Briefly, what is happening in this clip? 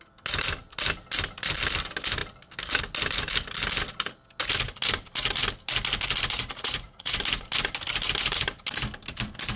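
Keystrokes on an old manual typewriter with round keytops: a fast, irregular run of sharp typebar clacks in bursts with short pauses.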